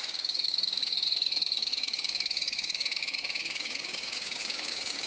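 Coaches of a 16mm-scale garden railway train rolling past close by, their wheels making a fast, steady rattle on the metal track.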